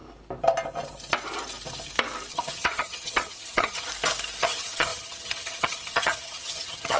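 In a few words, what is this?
frying pan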